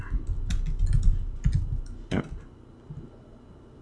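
Typing on a computer keyboard: a string of separate key clicks that thins out after about two and a half seconds.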